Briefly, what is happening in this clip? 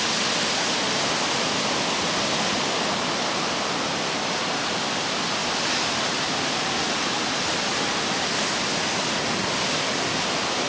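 Ocean surf breaking and washing up a sandy beach.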